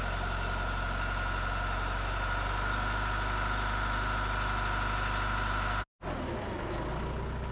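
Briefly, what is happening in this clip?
Diesel engine of a yellow heavy construction machine running steadily, heard close up from on top of its engine hood beside the exhaust stack.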